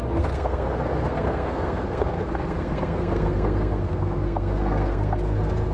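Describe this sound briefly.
Off-road vehicle driving on a gravel track: steady engine drone under tyre and gravel noise, with wind buffeting the microphone.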